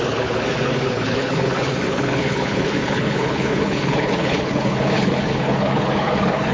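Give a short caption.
Helicopter hovering overhead, its rotor and engine a steady low drone whose upper tones slowly bend up and down as it circles.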